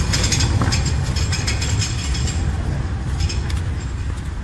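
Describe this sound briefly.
A tram passing close by and moving away, its low rumble fading steadily.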